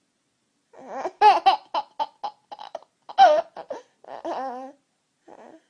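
A baby laughing in his sleep: a run of short, high giggles starting about a second in, loudest twice, then trailing off to one faint sound near the end.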